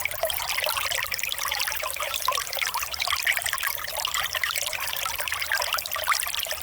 Saint-Genouph, France - One hour near the Loire river
The Loire river is a well known place, considering that there's a lot of touristical places : old castles, the beautiful weather and the overall beauty of its natural sites. This makes a good presage for a soundscape. However this recording was difficult to achieve. Indeed, on the Tours city outskirts, Loire river is extremely quiet, it's a lake without waves. In addition, important roads border the banks. Because of the cars, to record near an island is almost mandatory. Luckily, I was able to find the perfect place in Saint-Genouph village : beautiful, calm and representative of the river.
La Loire est un fleuve très connu du grand public, étant donné les symboles qu'il véhicule : la présence des châteaux, le beau temps, la beauté générale de ses sites naturels. Cela fait de jolis atouts en vue de la constitution d'un paysage sonore. Pourtant cet enregistrement s'est avéré difficile à réaliser. En effet aux abords de Tours, la Loire est extrêmement calme.